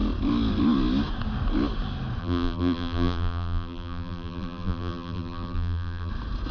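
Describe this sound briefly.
450cc single-cylinder four-stroke enduro motorcycle being ridden off-road, the engine revving up and down with the throttle, with repeated clattering knocks from the bike over bumps.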